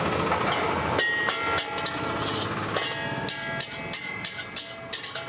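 Metal ladle clanking and scraping against a wok while fried rice is stir-fried: a quick run of ringing metallic clanks that starts about a second in and thins out near the end. Before the clanks there is a steady hiss of frying.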